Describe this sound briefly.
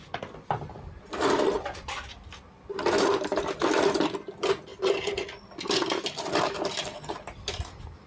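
Small hard objects, likely tools and metal parts, clattering and rattling in three bursts as they are rummaged through on a workbench.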